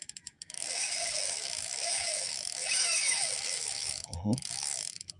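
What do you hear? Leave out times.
Fishing reel's gears and drag whirring in spurts as line is worked against a hooked fish on a bent rod.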